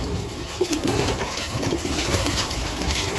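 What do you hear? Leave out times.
A loft full of racing pigeons cooing, with several birds' low, wavering coos overlapping throughout, and a few sharp clicks among them.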